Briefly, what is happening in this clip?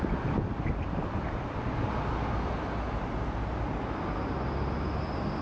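Bombardier Cityrunner low-floor trams running on street track: a low rolling rumble of wheels and running gear that swells as a tram passes close by.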